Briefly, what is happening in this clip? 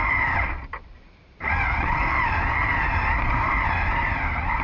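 Electric drive motor and plastic gear train of a Lego Technic model truck whining as it drives, the pitch wavering with load.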